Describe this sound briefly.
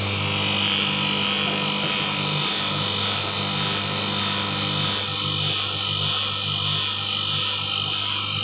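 Single-phase capacitor-start induction motor running freely on mains power, with its shaft spinning: a steady low electrical hum under an even whir.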